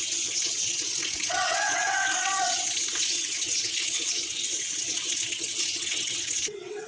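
Steady hiss of light rain falling, with a rooster crowing once about one and a half seconds in. The rain hiss cuts off suddenly near the end.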